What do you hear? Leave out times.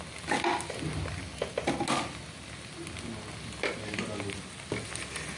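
Egg omelette frying in oil in a small pan: a low, steady sizzle, with several sharp clinks and knocks scattered through.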